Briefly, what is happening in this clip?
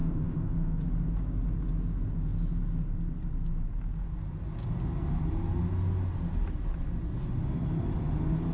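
Mazda Roadster (ND) driving, heard from the car: steady engine and road rumble.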